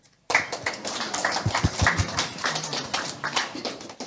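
Audience applauding: a dense patter of many hand claps that starts suddenly about half a second in and thins out near the end.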